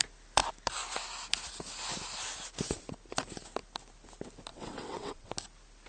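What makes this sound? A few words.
handling noise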